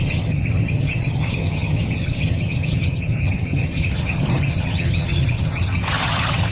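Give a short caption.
Garden hose spray nozzle running steadily, a faint even hiss of water spraying onto potted plants and soil, with a low steady hum underneath.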